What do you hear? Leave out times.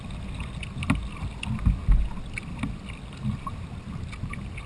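Sea kayak being paddled on calm water: soft splashes and drips from the paddle blades, with irregular low thumps and a few sharp knocks.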